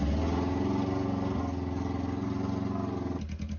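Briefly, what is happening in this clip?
Suzuki GS motorcycle engine started.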